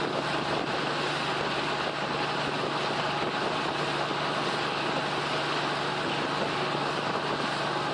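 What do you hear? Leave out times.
A boat's engine running steadily under way, a constant low hum over a steady rush of water.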